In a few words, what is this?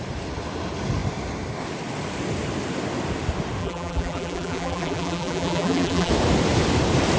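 ocean surf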